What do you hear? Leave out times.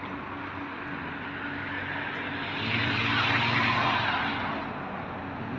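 Road traffic going by: car engines running past.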